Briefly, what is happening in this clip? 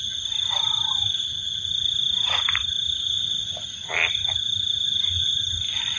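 Steady high-pitched chorus of night insects and frogs, with a few faint short calls and clicks over it.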